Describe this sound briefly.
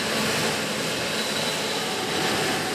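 Gleaner S96 combine's six-cylinder, 8.4-litre twin-turbocharged diesel engine running under load while the machine harvests soybeans, a steady drone.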